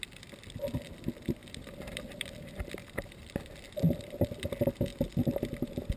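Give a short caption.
Muffled underwater sound of moving water, heard through a submerged camera's waterproof housing.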